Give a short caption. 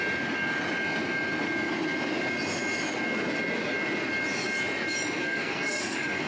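Double-stack intermodal freight train rolling past at a level crossing: a steady rumble with irregular clicking and clatter from the wheels, and a steady high ringing tone throughout.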